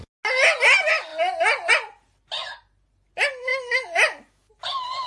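Dog whining and yowling in four bursts of wavering pitch, the first long, the second short, the last held at a steadier pitch.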